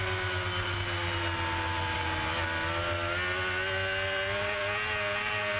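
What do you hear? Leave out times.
Carburetted 600cc inline-four engine of a Honda CBR600 F4 racing motorcycle under race load, heard from on board with heavy wind rush.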